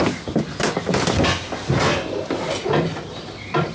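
Irregular knocks and clicks of something being handled, with a dull thump about one and a half seconds in and a sharp click near the end.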